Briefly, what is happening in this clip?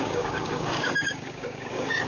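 Go-kart engine running continuously while the kart is driven over bumpy ground.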